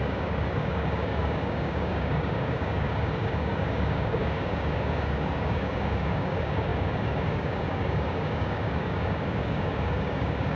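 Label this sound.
machinery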